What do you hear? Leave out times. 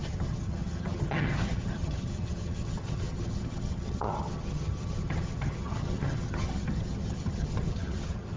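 A cloth rubbing over a blackboard, wiping off chalk writing.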